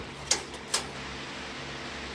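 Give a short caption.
A string of sharp knocks and clacks, irregularly spaced, from hands-on fitting work.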